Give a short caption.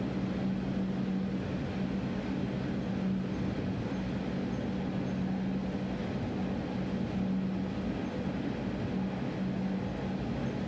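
Diesel railcar running at speed, heard from inside the car: a loud, steady drone with one strong hum and an even rumble of wheels on rail, with no let-up. The train is in a tunnel, which keeps the noise loud and close.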